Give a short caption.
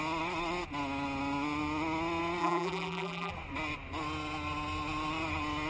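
Dirt bike engine running under way, its pitch climbing and falling as the throttle is opened and eased off, with a few brief drops where the throttle is cut.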